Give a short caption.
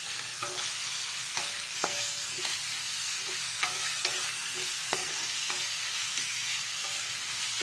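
Ground pork, tomato and onion sizzling in hot oil in a metal pan while being stirred.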